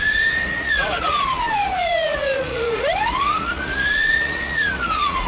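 Police car siren wailing: the pitch rises over about a second and a half, then falls more slowly, repeating about every four seconds, with engine and road noise underneath.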